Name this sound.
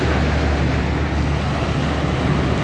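ship engine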